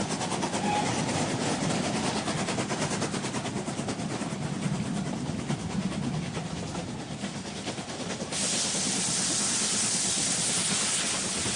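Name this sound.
steam whistle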